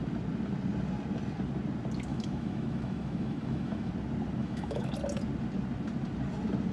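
Hot spaghetti sauce being ladled and scraped from a stockpot through a canning funnel into a glass mason jar, with a few light clinks, over the steady sound of a water bath canner at a boil.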